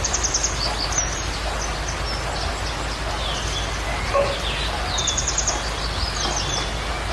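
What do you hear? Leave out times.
Steady hiss of heavy rain with wild birds calling over it.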